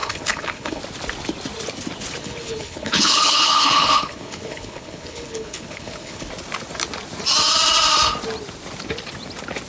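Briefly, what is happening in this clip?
Zwartbles lambs bleating for the bottle.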